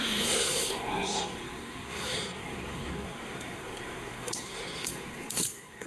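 Metal plug follower pushing a brass lock plug out of its cylinder housing: faint metal-on-metal rubbing and sliding. Several small sharp clicks come in the last second and a half.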